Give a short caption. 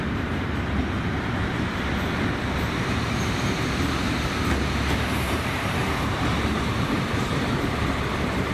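TEM18V diesel shunting locomotive running light past at low speed: a steady diesel engine drone with a low rumble, growing a little louder as it passes.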